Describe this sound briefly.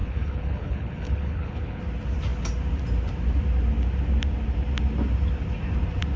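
Interior of a moving bus: the low, steady rumble of the engine and tyres on the road grows louder as it gathers speed, with a faint steady hum and scattered small rattles and clicks from the cabin.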